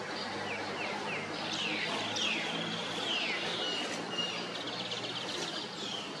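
Birds calling outdoors: a run of short, falling chirps, then a fast trill, over a steady background hiss.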